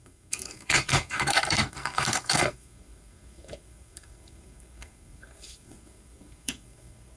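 A bunch of keys jingling and clicking as a key is fitted into the key lock of a Simplex fire alarm pull station. It lasts about three seconds, with a faint tick about six and a half seconds in.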